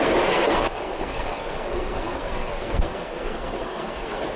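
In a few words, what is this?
stream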